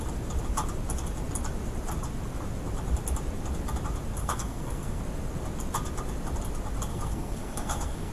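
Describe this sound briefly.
Typing on a computer keyboard: irregular runs of quick key clicks with short pauses between words.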